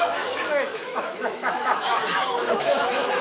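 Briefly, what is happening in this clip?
Several voices talking over one another in a large hall, indistinct chatter with no clear words.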